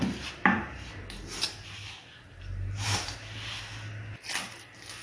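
Hands mixing wheat flour with a little water in a glass bowl to knead dough. Faint rustling, with a few short knocks scattered through it.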